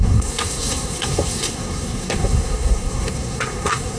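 Sparse light clicks and ticks, about six of them at irregular intervals, over a faint low rumble.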